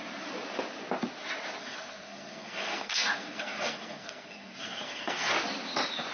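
Hiking boots being pulled off by hand: irregular rustling and scuffing of boot leather, laces and trouser fabric, with a few short knocks.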